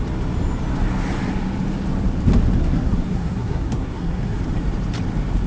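Car engine and tyre noise heard from inside the cabin while driving, a steady low rumble, with a light knock about two and a half seconds in.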